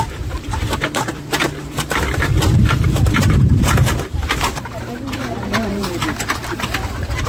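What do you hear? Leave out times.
Tea-harvesting shears snipping at tea bushes.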